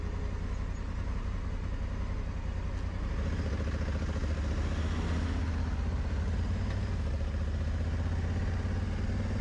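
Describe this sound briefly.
Honda Africa Twin CRF1100L's parallel-twin engine running under way at town speeds, with wind noise rumbling over the microphone.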